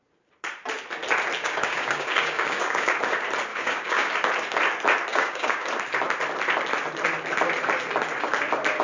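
Audience applauding. A short hush with a couple of faint clicks, then the clapping breaks out suddenly about half a second in and carries on steadily.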